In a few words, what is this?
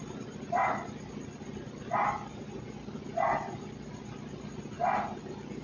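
dog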